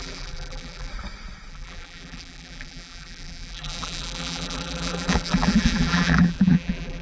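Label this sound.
waves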